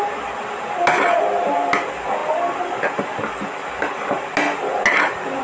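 Metal spoon and fork knocking and clinking against a plate while eating, about half a dozen sharp knocks with the loudest about a second in and near the end.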